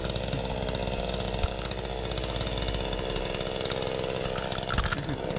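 Gas chainsaw running at high revs while cutting into a tree trunk during felling. Near the end the engine note drops as it comes off full throttle.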